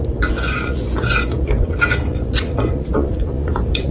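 Metal fork scraping and clicking on a nearly empty plate, scooping up the last bits of food: faint, with a few short clicks and squeaky scrapes.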